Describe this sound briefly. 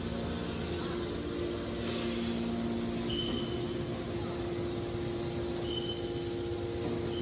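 Hydraulic power unit of a scrap metal baler running: electric motors driving hydraulic pumps, giving a steady machine hum with a held whine.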